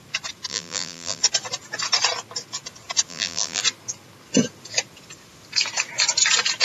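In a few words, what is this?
trading cards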